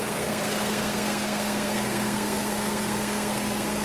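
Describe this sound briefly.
Mitsubishi 4D34-T four-cylinder turbo diesel of a Generac 60 kW standby generator running steadily with no load, a constant engine hum.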